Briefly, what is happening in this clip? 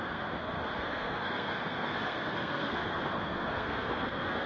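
Steady, loud rushing of whitewater rapids around a kayak running them, the churning river water right at the boat.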